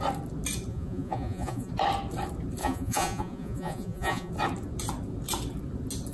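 Two metal forks clicking and scraping against a plastic cutting board while shredding cooked beef chuck: irregular light clicks, with two louder knocks a little past one and a half and two and a half seconds in.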